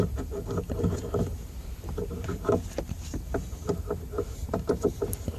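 Scattered small clicks, taps and rustling as an OBD-II code reader's plug is handled and pushed into the diagnostic port under the dashboard, with a sharper click near the end.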